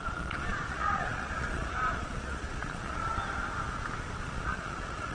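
Distant shouts and calls of players across the pitch, faint and blurred together, over a low rumble, with a short click about half a second in.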